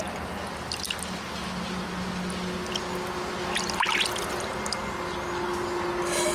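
Melted butter poured from a metal pot into a plastic bowl of flour: soft wet splatting and trickling, with one short, louder splash about four seconds in.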